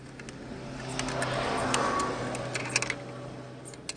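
Light metallic clicks of a spanner tightening the belt tensioner pulley bolt, under a rush of noise that swells and fades with its peak about two seconds in.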